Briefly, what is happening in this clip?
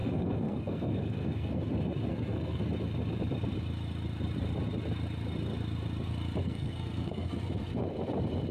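Yamaha motorcycle engine running steadily while riding along a road, with wind rushing over the microphone.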